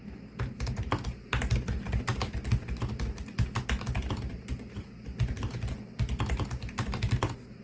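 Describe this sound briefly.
Fast continuous typing on a Varo V87 mechanical keyboard with Varo Silent White 35 g linear switches, whose built-in dampeners soften each keystroke. The keystrokes come in a dense stream with a few short pauses.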